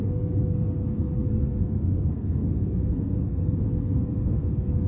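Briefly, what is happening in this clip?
Jet airliner cabin noise on descent, heard inside the cabin from a seat over the wing.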